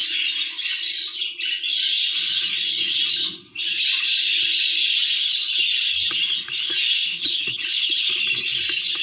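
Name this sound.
budgerigar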